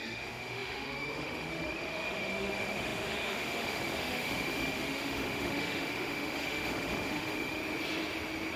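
Moscow metro Ezh3 train at a station, heard from inside the car: a steady mechanical hum with a low whine that slowly rises in pitch and grows louder, levelling off near the end, over a thin steady high tone.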